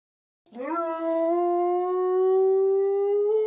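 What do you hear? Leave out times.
A Rottweiler–Beagle mix dog howling.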